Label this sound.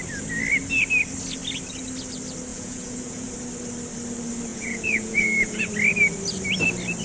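bird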